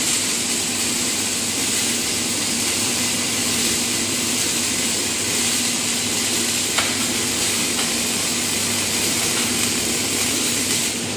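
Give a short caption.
Wire-fed robotic arc welding: the arc hisses and crackles steadily over a low hum from the welding cell.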